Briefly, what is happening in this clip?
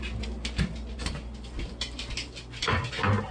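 Light clicks and taps of things being handled.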